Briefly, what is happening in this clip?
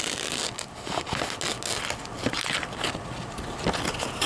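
A sheet of paper being sliced against the edge of a knife of REX 121 steel freshly sharpened on a 400-grit oil-impregnated stone: crisp rustling and tearing in several strokes with small clicks.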